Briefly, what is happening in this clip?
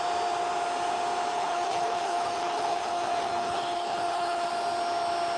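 A Spanish-language football commentator's long held goal cry, one unbroken shouted note sagging slightly in pitch, over constant stadium crowd noise.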